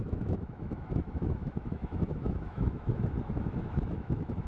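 Wind buffeting the microphone over the rumble of a moving car.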